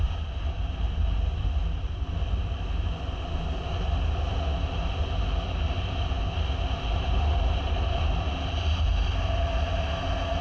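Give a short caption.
Motorcycle riding at a steady road speed, its engine running under a heavy low wind rumble on the microphone.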